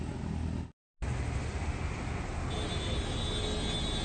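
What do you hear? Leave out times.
Steady low rumble of motor traffic noise.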